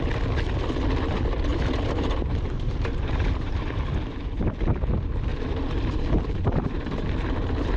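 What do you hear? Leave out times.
Wind rushing over an action camera's microphone, with the rumble and rattle of a mountain bike ridden fast over a rough trail.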